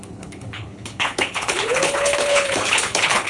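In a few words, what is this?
audience applause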